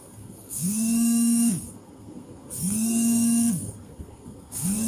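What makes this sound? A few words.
buzz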